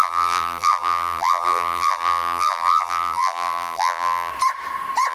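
Long-haired German shepherd barking in short high yips, about two a second, over a continuous high-pitched whine.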